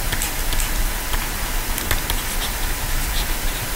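Pen stylus writing on a tablet: faint scattered taps and light scratches as a word is crossed out and another handwritten.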